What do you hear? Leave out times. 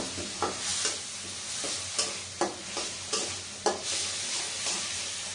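Metal spatula scraping and knocking against a wok as tomatoes and green chillies fry in oil, with a steady sizzle underneath.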